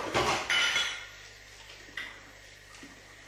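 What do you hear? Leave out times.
Clinking and clattering of hard objects, like dishes and utensils, in three short spells.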